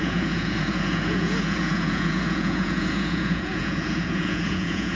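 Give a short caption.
Single-engine turboprop of a Cessna Caravan jump plane running steadily at ground idle, propeller turning.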